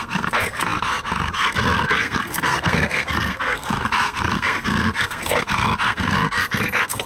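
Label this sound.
dog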